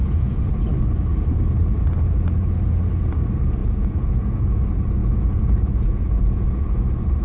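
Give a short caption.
Steady low rumble of a car's engine and tyres, heard from inside the cabin while driving.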